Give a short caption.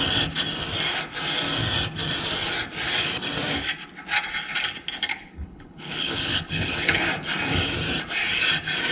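Air-cooled VW camshaft thrust bearing shell, a soft metal, rubbed back and forth across a big steel file clamped in a vise: a steady metal-on-metal scraping in repeated strokes.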